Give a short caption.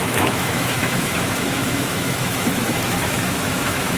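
Chestnuts tumbling with small hot stones in an iron roasting pan as a motor-driven stirring arm churns them: a steady gritty rattling hiss over a faint low hum.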